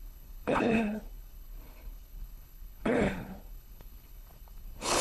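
A person clearing their throat twice, each a short voiced rasp falling in pitch, then a breathy exhale near the end, as a singer readying the voice before singing.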